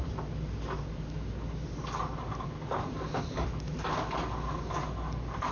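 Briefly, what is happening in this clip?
Scattered soft clicks and rustling of small kittens moving, pawing and grooming on a carpeted cat tree, over a steady low hum.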